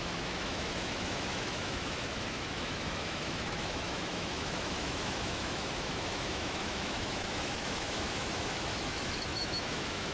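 Steady rush of wind buffeting the microphone while riding a Hero XPulse 200T motorcycle at road speed.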